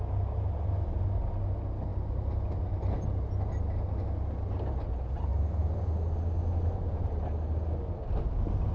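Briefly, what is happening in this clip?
Diesel engine of heavy earthmoving machinery running steadily with a deep low rumble.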